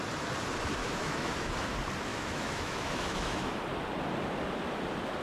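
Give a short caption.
Sea surf washing and breaking over rocks, a steady rushing hiss, with wind buffeting the microphone as a low rumble.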